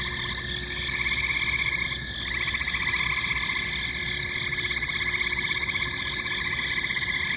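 A chorus of frogs calling steadily, many rapid trilling calls overlapping into one continuous pulsing din.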